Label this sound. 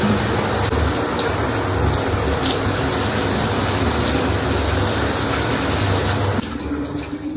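running water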